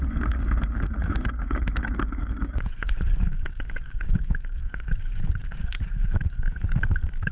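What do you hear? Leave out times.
Mountain bike descending a rough dirt and rock trail, heard on a body-mounted action camera. Wind buffets the microphone and the tyres rumble over the ground, with frequent knocks and rattles as the bike hits bumps.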